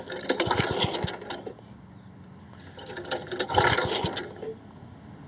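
Two pulls on the recoil starter of a cylinder lawnmower's Robin engine, each a rattling whirr of about a second and a half, the engine cranking without catching after its idle mixture screw was turned in to run leaner.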